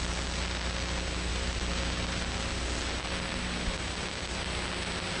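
Steady hiss with a low hum under it, the background noise of an old VHS videotape transfer with no programme sound on it; one faint click about three and a half seconds in.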